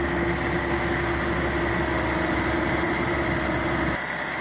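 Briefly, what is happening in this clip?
Bobcat skid-steer loader's engine running steadily under load while it carries a heavy pallet on its forks, heard from the operator's seat.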